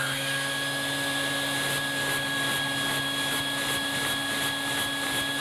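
LEGO V-twin pushrod vacuum engine running on vacuum-cleaner suction: the vacuum's steady whine, with the engine's even rhythmic pulsing of about three beats a second setting in about a second in. It runs okay.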